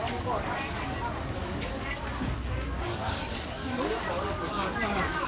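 Background voices of people talking at market stalls, several speakers overlapping in a steady chatter.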